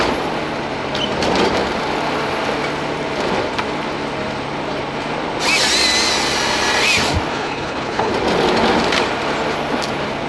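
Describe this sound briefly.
Ponsse Scorpion forestry harvester working: diesel engine and hydraulics running steadily, broken by several brief louder bursts as the harvester head feeds and cross-cuts a stem into logs.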